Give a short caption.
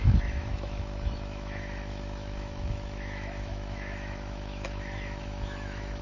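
Outdoor ambience.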